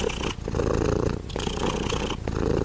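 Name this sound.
cat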